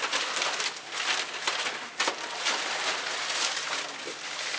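Rustling and crinkling of paper and plastic sterile packaging being handled and unwrapped: a continuous rough, scratchy noise with many small peaks.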